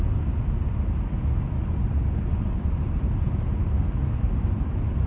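Steady low rumble of a car's engine, tyres and wind heard from inside the cabin while driving through a motorway tunnel.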